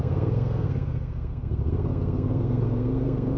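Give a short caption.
Yamaha Ténéré 700 parallel-twin engine running at low trail speed.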